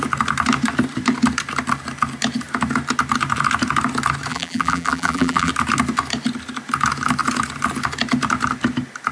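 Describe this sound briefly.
Steady, fast typing on a NuPhy Halo75 mechanical keyboard fitted with TTC Silent Bluish White switches. The keystrokes are soft and muted, a bubbly sound ('보글보글'), with a few brief pauses in the typing.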